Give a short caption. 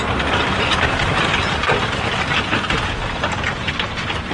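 Large John Deere tractor engines running under load while pulling reversible ploughs.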